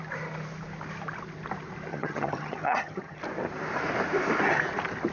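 Water sloshing and lapping against a plastic sit-on-top kayak's hull in shallow water, with scattered small knocks and one sharp knock about three seconds in. A steady low hum runs under the first half.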